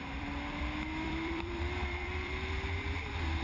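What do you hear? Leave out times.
Racing motorcycle's engine running hard at race speed, its pitch climbing again and again and broken by short dips, with heavy wind rushing over the bike-mounted camera.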